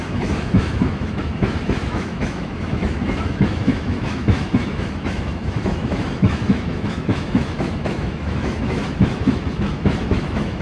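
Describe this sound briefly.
Long freight train of container wagons rolling past, its wheels clicking steadily over rail joints and points.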